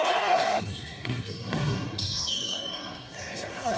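Basketball being bounced on a hardwood gym floor during play, with players' voices in a large, echoing gym.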